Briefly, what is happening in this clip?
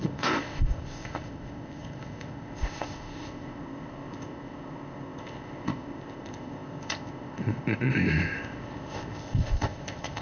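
Cardboard Panini Immaculate baseball card boxes being handled and set down on a table.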